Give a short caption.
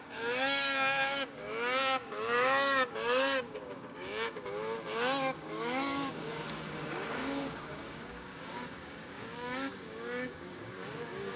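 Polaris 600 two-stroke snowmobile engine revving hard under load as the sled climbs a steep snow slope. The engine note surges up and down over and over as the rider works the throttle.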